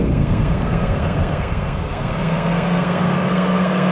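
Jeep Grand Cherokee's engine running as the SUV crawls through a snowy, icy rut, settling into a steady drone about halfway through.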